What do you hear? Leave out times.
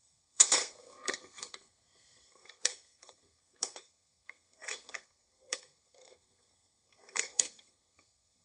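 Irregular plastic clicks and clattering knocks from an old late-1970s 'Run Yourself Ragged' toy game being worked, as its repaired plastic track is tested.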